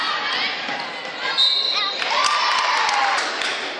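Basketball dribbled on a hardwood gym floor amid crowd voices and shouts in a large echoing gym. A short high-pitched tone sounds about halfway through, followed by one long drawn-out shout.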